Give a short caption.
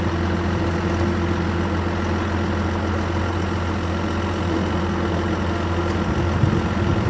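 Heavy diesel truck engine idling steadily.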